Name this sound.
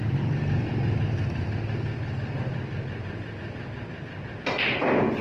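snooker balls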